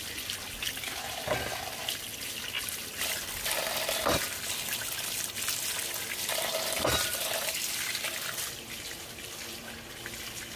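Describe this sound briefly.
Food sizzling in a hot pan, a steady hiss broken by a few sharp clinks of a utensil against the pan.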